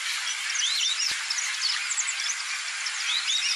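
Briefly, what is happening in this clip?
Wetland ambience: a steady insect hiss with many short, high bird chirps and whistles scattered throughout, coming in little clusters.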